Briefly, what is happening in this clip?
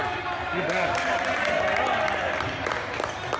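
Indoor basketball game sounds in a large, echoing gym: the ball bouncing and continuous overlapping chatter from players and spectators, with several short high-pitched squeaks.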